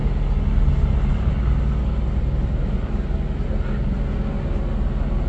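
Vehicle engine idling: a steady low hum.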